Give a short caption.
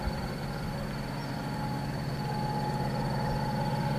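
Rural outdoor ambience.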